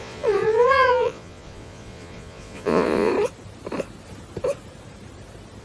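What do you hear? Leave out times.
Tabby-and-white house cat meowing while being scratched under the chin.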